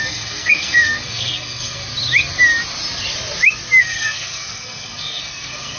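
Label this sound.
parakeet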